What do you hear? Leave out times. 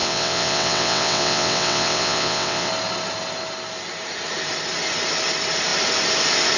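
Belt-driven vertical lathe attachment on a metal shaper running while a cutting tool turns a metal disc.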